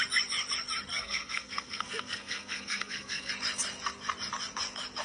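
Rapid, high-pitched giggling laughter, pulsing several times a second, over a faint steady hum.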